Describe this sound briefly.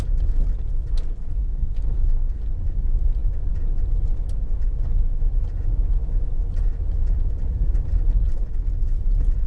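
Steady low rumble of a vehicle driving along a road: engine, tyre and wind noise.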